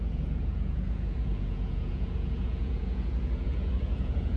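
Truck engine idling steadily, a low, even drone that does not change.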